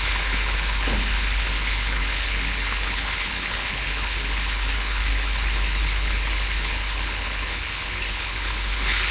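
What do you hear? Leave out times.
Chicken and carrots sizzling in oil with a fried spice paste in a granite-coated wok, stirred with a spatula.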